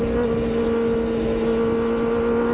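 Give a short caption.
Kawasaki ZX-25R's 249 cc inline-four running at high revs on track, heard from the rider's seat. The engine note sinks slowly as the bike slows.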